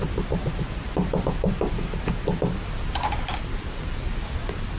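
A Memento ink pad dabbed repeatedly onto a clear stamp on an acrylic block: a quick run of light plastic taps, about five or six a second, that stops about two and a half seconds in.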